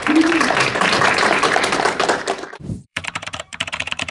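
A small audience clapping, the separate claps distinct. The clapping breaks off briefly about three seconds in, then picks up again.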